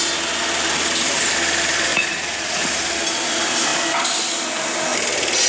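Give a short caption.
Steady factory machinery din.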